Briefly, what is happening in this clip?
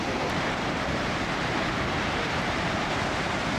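Steady noise of large ocean waves breaking, with wind buffeting the microphone.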